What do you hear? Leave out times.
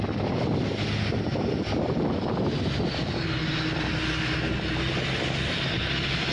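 Motorboat engine running steadily while towing a parasail, with wind over the water.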